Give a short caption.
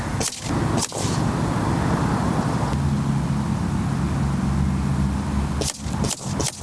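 Sub-12 ft-lb .177 PCP air rifles firing slugs.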